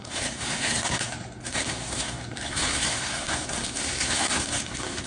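Plastic packaging crinkling and rustling as it is handled, with a few sharper crackles: one just after the start, one about a second in, and one near the end.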